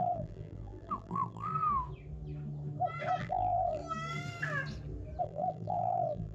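Spotted dove cooing three times, each phrase two short notes followed by a longer rolling coo, the species' typical "te-kukur" call. Higher-pitched calls come in between, twice.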